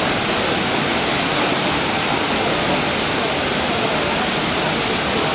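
Steady rush of Shiraito Falls, a broad curtain waterfall of spring water pouring from gaps in lava rock into its pool.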